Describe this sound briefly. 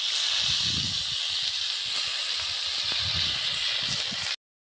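Chicken pieces sizzling in hot oil with onion masala in an iron kadai over a fire, a steady loud hiss. Now and then a coconut-shell ladle scrapes and knocks against the pan as it stirs.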